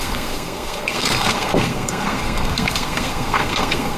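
A glass sliding balcony door on a cruise ship being slid open, with a few knocks and clicks about one and a half seconds in, over a steady rushing noise.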